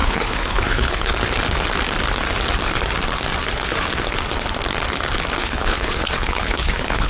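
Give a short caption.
Steady rain falling, with many small drop ticks scattered through it.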